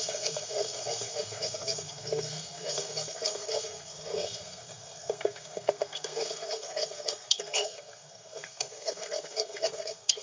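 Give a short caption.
Spiced onion-tomato masala sizzling in hot oil in an aluminium pressure cooker, stirred with a ladle that clicks and scrapes against the pot over and over.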